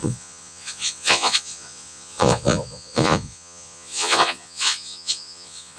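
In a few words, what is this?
bamboo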